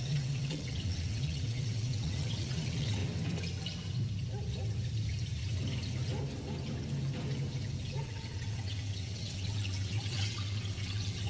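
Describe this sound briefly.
A live punk band playing a loud, noisy passage, heard through a rough recording. A steady low drone sits under a hiss-like wash that fills the upper range.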